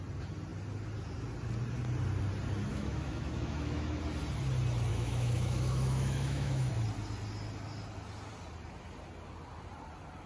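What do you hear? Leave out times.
Mercedes-Benz O530 Citaro diesel bus pulling away from the stop.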